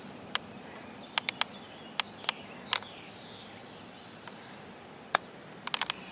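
Golf iron striking the ball on a short pitch shot: one sharp click about five seconds in, followed at once by a quick flurry of smaller clicks. Several fainter sharp ticks come earlier, over a quiet outdoor hiss.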